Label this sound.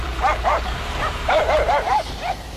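dog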